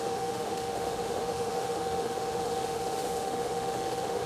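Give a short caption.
Film projector running: a steady mechanical whir with a constant hum over hiss, unchanged across the picture cuts.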